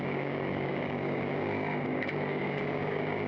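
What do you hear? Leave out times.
Dirt-track stock car's race engine heard from inside the cockpit under racing load.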